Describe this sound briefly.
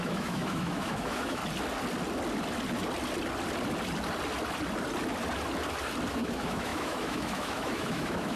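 Small fast-running mountain stream rushing over rocks, a steady, even flow.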